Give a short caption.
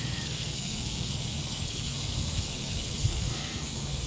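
Outdoor summer ambience.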